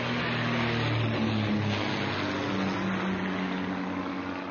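Cessna L-19 Bird Dog propeller plane passing low overhead. Its piston engine is loudest about a second in, then drops in pitch and fades as the plane flies away.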